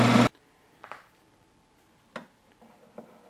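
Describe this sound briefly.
Small metal lathe running steadily with a constant low hum.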